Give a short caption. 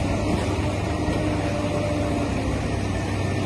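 Scania truck's heavy diesel engine running steadily.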